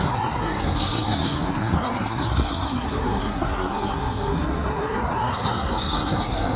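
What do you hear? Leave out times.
A songbird singing two runs of quick, high, falling notes.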